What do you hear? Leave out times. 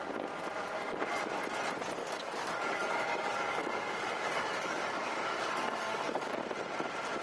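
Steady engine and tyre noise of a motor vehicle driving along a dirt track at speed.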